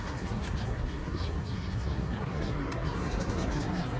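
Street ambience around a train station: a steady low rumble of city traffic, with many short, irregular high-pitched ticks over it.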